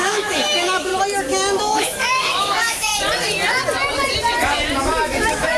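Overlapping chatter and calling of children and adults, many voices at once with no single clear speaker.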